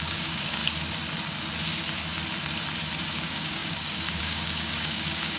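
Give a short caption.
Fish steaks and small whole fish shallow-frying in hot oil in a pan: a steady sizzle.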